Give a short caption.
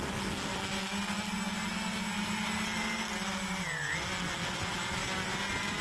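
Walkera QR X350 quadcopter's four brushless motors and propellers buzzing steadily in flight, heard close up from on board.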